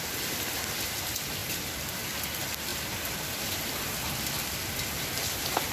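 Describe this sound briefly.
Hailstorm of large hailstones and rain pelting down on a lawn: a steady, dense hiss with a few sharper ticks of stones striking.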